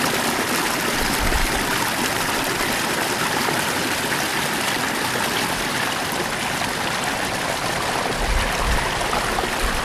Pikes Peak Greenway Trail, Colorado Springs, CO, USA - Monument Creek Rapids
Water moving over rocks and submerged PVC pipe in a small waterfall in Monument Creek